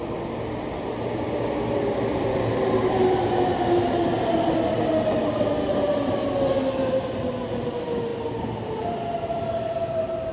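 Red Meitetsu electric train pulling into the station, its wheels rolling on the rails under a motor whine that falls slowly in pitch as it slows. A fresh, higher whine comes in near the end.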